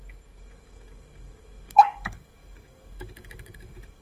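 Light computer-keyboard key clicks as text is deleted in the editor. About two seconds in comes a single brief, sharp, hiccup-like vocal sound, the loudest thing heard, followed closely by a smaller one.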